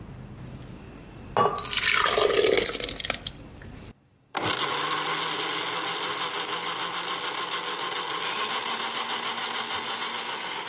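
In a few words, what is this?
blender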